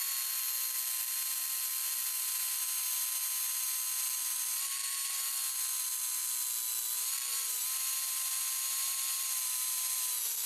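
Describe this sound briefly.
A power drill with a masonry bit boring steadily into a concrete pier.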